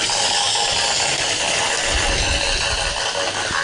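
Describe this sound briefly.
Vintage Tomy battery-powered toy steam locomotive running along plastic track, pulling two cars.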